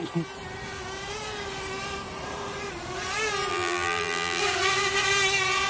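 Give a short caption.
Parrot Bebop quadcopter's four propellers whining steadily as it hovers low over grass.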